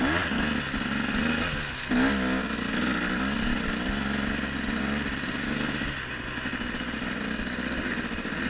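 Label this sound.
motorcycle engine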